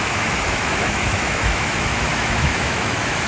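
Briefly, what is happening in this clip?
A waterfall's steady rush of falling water.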